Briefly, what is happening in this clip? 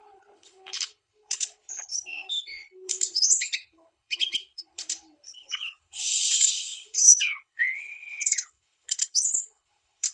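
Brown-chested jungle flycatcher calling: a string of short, sharp, high chirps and ticks at irregular spacing.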